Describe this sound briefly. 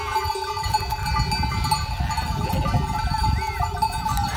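A flock of sheep bleating in many overlapping calls, with the flock's bells ringing steadily.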